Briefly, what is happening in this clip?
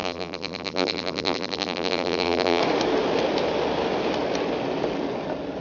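Roundhouse Fowler live steam garden-railway locomotive running with a coach.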